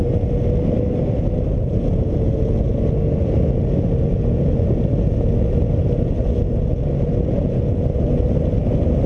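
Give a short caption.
Heavy wind buffeting on the camera microphone of a moving motorcycle, a loud, steady rumbling rush. Under it the Suzuki Bandit's inline-four engine is faintly heard, its note drifting slowly up and down as the bike holds speed through the bends.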